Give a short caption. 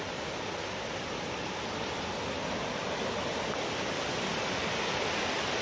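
Mountain stream rushing over boulders in shallow rapids, with a waterfall just upstream: a steady, loud noise of water that slowly grows louder.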